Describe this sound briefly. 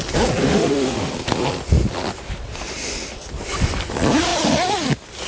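Zip on a camouflage nylon photography hide being worked to join the additional room to the main door, with the fabric rustling and scraping as it is pulled and handled.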